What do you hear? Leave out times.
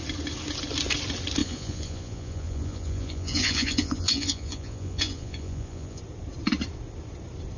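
Metal camp pot, lid and mug being handled: scattered clinks and knocks.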